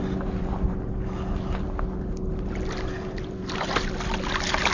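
A hooked fish, likely a black sea bass, being reeled to the boat, then thrashing and splashing at the surface from a little over halfway in. A steady low hum runs underneath.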